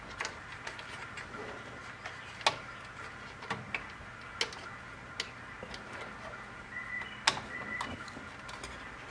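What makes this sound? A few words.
hand tools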